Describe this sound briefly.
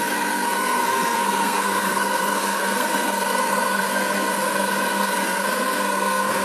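Industrial thread rolling machine running steadily: an even mechanical hum with a constant high whine and no breaks.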